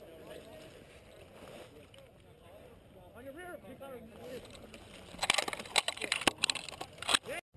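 Dry brush crackling and snapping close to the microphone as the camera wearer shifts through it, a loud irregular burst of crackles and knocks in the second half that cuts off abruptly just before the end.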